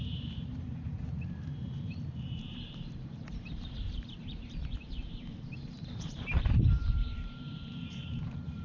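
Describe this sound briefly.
Small finches calling.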